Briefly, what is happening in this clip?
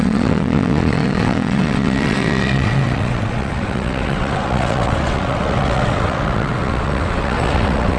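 Road traffic passing on a highway: cars, vans, a pickup and motorcycle tricycles with engines running and tyres on asphalt. Two louder vehicles go by.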